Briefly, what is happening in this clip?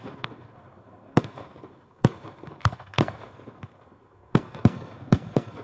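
Mega Starlight Show firework cake firing.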